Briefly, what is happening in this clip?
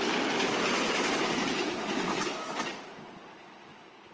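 SEPTA AEM-7 electric locomotive and its push-pull coaches passing close by at speed: loud steady wheel-on-rail noise with clickety-clack over the rail joints.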